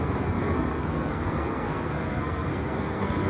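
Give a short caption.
Freight train of autorack cars rolling steadily past, a continuous rumble of wheels on rail.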